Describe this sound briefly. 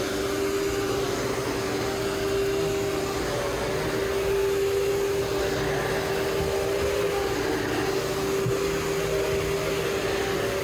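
Panasonic MC-V574500 (Power Wave) upright vacuum cleaner switched on.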